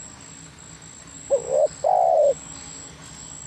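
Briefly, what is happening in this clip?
Spotted dove cooing.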